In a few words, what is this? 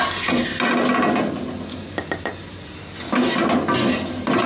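spatula stirring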